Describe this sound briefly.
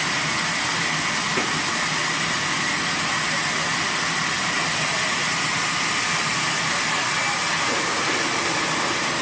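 Steady, loud machinery noise: an even hiss with faint steady whining tones.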